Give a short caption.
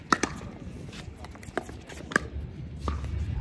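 Pickleball paddles striking the hollow plastic ball: a string of sharp pops at uneven intervals, some louder than others, over a low background rumble.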